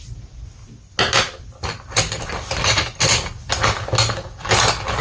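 Coloured pencils clicking and clattering against each other as a hand rummages through a zippered fabric pencil case, a quick irregular run of sharp clicks from about a second in. Before that, a brief scratch of pencil on paper.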